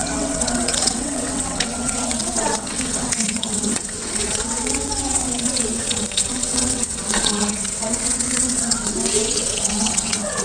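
Eggs sizzling as they fry in oil in the cups of a non-stick multi-cup egg pan. Scattered clicks and scrapes come from a small spatula working the eggs in the pan.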